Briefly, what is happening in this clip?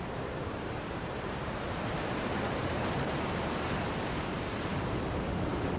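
CWS automatic seat-cleaning toilet running its cleaning cycle: a steady rushing, water-like noise that swells and eases a few times.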